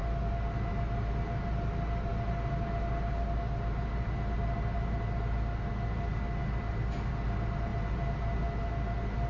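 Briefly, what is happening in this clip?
Steady hum of a stopped narrow-gauge electric train's onboard equipment, heard inside the driver's cab, with a constant whine on top.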